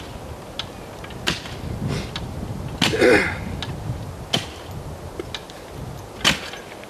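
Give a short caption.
Clamshell post-hole digger jabbed into dry, sandy soil.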